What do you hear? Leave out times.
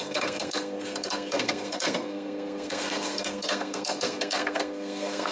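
Steel hand tools clicking and clinking on metal as 12 mm radiator mounting bolts are tightened with a spanner: an irregular string of sharp clicks, some in quick runs.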